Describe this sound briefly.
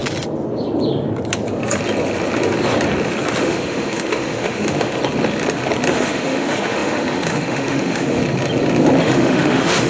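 Drill press driving a steel dough hook through a batch of bread dough in a rotating propane-tank bowl: a steady mechanical churning.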